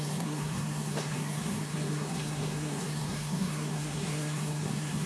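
Aquarium filter pump running: a steady low hum with an even hiss of moving water.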